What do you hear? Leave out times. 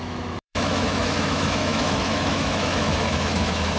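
Heavy farm tractor engines working under load. First a tractor pulls a loaded forage wagon through mud.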